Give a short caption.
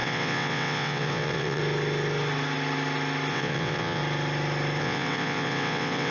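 Custom-built 100cc fuel-injected two-stroke race engine running on its first start, with small changes in engine speed.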